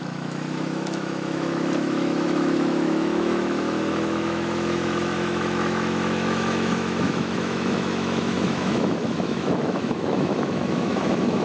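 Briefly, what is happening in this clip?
Small motorbike engine accelerating.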